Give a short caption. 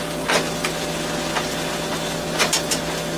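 A skillet of venison hamburger helper bubbling steadily as the noodles simmer in liquid, with a few sharp clicks.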